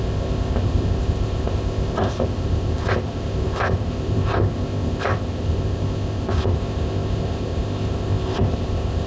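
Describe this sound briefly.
Kitchen knife slicing radish thin on a wooden cutting board.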